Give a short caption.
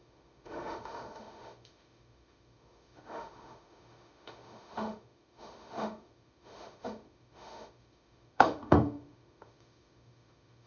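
Irregular rustling and scraping strokes as long wet hair is worked and gathered up into a ponytail.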